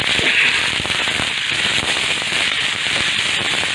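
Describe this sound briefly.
Pork sautéing in hot cooking oil in a pan: a steady frying sizzle with frequent crackling pops.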